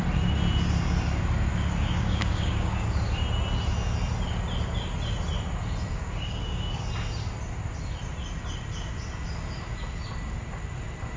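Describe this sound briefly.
Outdoor ambience of a songbird chirping.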